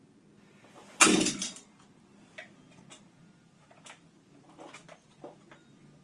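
Recoil starter of a Shindaiwa power broom's two-stroke engine pulled once, about half a second in: a short whirr of the engine being spun over, dying away without catching. A few light clicks follow from handling the machine.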